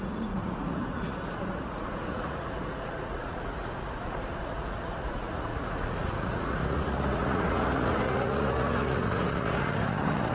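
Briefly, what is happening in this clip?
Steady city street traffic noise. One motor vehicle passes close by.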